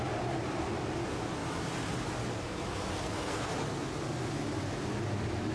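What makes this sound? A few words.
race cars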